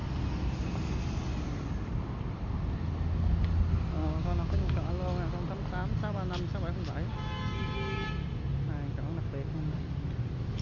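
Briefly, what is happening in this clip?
Steady low rumble of vehicle traffic.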